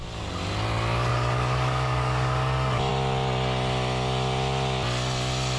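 Small Echo two-stroke chainsaw revving up over the first second, then running at a steady high speed.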